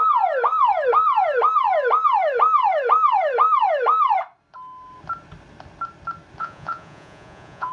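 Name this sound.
alarm siren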